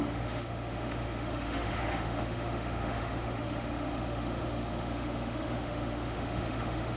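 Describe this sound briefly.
Caterpillar 312 tracked excavator's diesel engine running steadily while its bucket works at a concrete wall.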